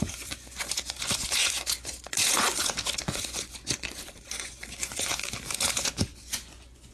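A baseball card pack wrapper being torn open and crinkled by hand, with a run of small clicks and rustles and the loudest tearing burst about two and a half seconds in.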